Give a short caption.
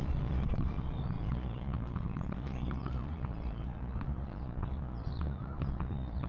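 Outdoor park ambience during a walk.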